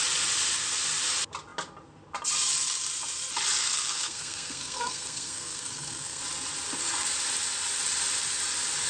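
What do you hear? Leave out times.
Food sizzling in hot oil in a frying pan: lotus-root slices topped with chicken mince and wrapped in nori frying until browned.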